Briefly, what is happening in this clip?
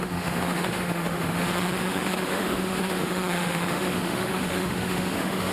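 Electric motors and propellers of a DJI F550 hexacopter running in flight, heard from a camera on its frame: a steady hum whose pitch wavers slightly, under a rush of wind on the microphone.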